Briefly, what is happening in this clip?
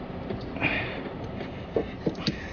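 Scattered light clicks and knocks of metal as the old engine mount is wrestled loose by hand, over a steady background hiss.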